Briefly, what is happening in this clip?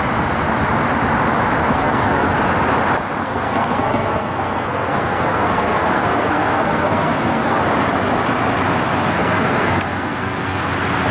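Steady road traffic noise from slow-moving rush-hour traffic: car and bus engines and tyres.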